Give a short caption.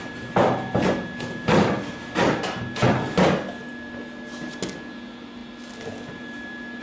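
MIG welder crackling in short bursts as it tacks and stitch-welds cracks in the thin sheet-steel front valance of an MGB: two single tacks.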